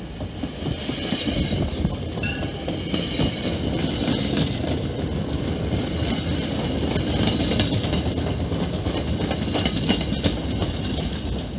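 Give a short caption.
MBTA commuter train rolling slowly past, its coaches' wheels clacking over the rails, with a faint high squeal now and then.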